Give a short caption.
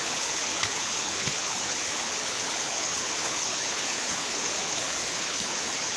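Steady rushing water noise of a waterfall, with a few faint taps of footsteps on stone steps scattered through it.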